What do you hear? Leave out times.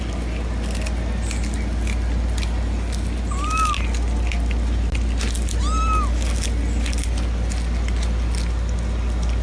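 Cats eating tilapia, with sharp chewing clicks throughout and three short meows, each rising and falling in pitch.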